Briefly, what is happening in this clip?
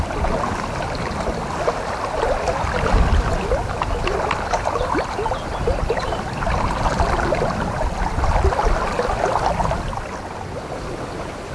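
River water running steadily over a shallow stretch.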